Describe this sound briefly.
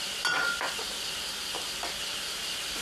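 Metal spatula scraping and knocking against a steel wok while shrimp are stir-fried, each strike ringing briefly.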